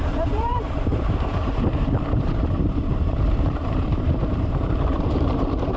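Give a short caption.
Mountain bike riding fast on a gravel road, heard from a handlebar camera: a steady, loud rumble of wind buffeting the microphone mixed with the tyres rolling over gravel.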